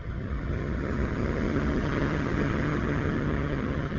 Hualien City, Taiwan - Sound of the waves
Sound of the waves, Zoom H4n+Rode NT4